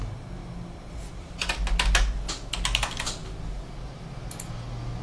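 Typing on a computer keyboard: several short runs of key clicks, spread between about a half and four and a half seconds in.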